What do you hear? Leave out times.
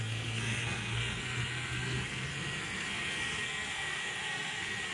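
Jet car's turbine engine running at high power.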